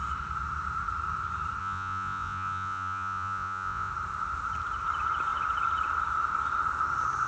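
Chorus of Brood X 17-year periodical cicadas: a steady, unbroken high drone, growing a little louder about halfway through.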